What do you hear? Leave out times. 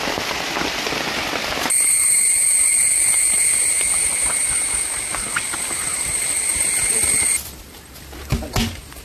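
Outdoor sounds of log-gathering work: a rustling hiss.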